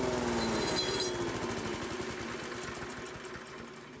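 Belt-driven grass chopper and its small engine winding down: the engine's pitch falls steadily and dies out about two seconds in, and the whole sound fades as the machine spins down.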